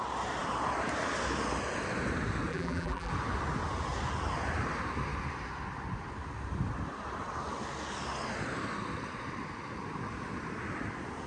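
Wind rumbling on the microphone, with a broad whooshing noise that swells and fades every few seconds.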